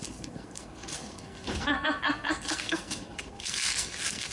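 A person's voice briefly, in a quick run of short pulses about two seconds in, then a short hiss near the end.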